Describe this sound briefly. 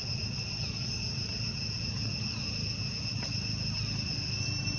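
Steady, high-pitched insect chorus holding several unchanging tones, over a low steady rumble of background noise.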